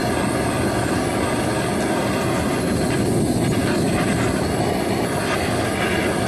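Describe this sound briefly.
Hand-held gas torch burning with a steady flame, heating the exhaust pipe around a seized oxygen sensor to free it. The flame noise stays even.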